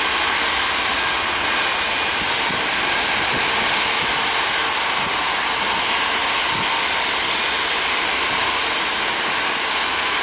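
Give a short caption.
A Boeing 757-300's Rolls-Royce RB211 turbofan engines at takeoff thrust during the takeoff roll. The jet noise is loud and steady.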